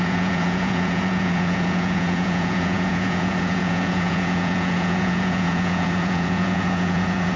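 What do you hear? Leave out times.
Bergkamp M1 continuous microsurfacing paver running steadily as it lays microsurfacing: a constant engine and machinery drone with a strong low hum and fainter, higher steady tones.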